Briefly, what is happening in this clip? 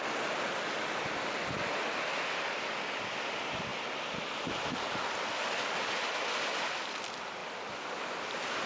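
Small surf breaking and washing up a sandy beach.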